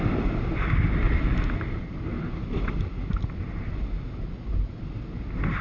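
Snowboard base sliding and carving through snow, a continuous swishing scrape over a low rumble of wind on the helmet camera's microphone, swelling louder about half a second in.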